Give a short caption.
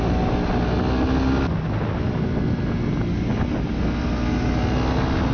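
Motorcycle engine accelerating.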